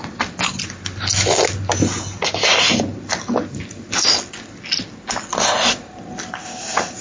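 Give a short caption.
Close-miked eating: a person biting into and chewing Indian sweets, in irregular bursts of bites and mouth sounds.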